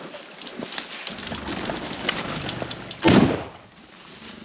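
Footsteps crunching through dry grass and brush, then a single shotgun shot a little over three seconds in, the first barrel of a double fired at a flushing covey of valley quail.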